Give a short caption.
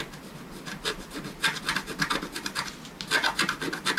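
Pointed wooden stylus scratching the black coating off a scratch-art sheet: faint runs of rapid short strokes with brief pauses between.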